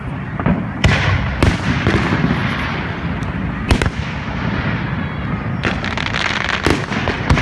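Aerial fireworks shells bursting: a run of sharp booms, the loudest and doubled about four seconds in, with crackling and rolling echoes between them.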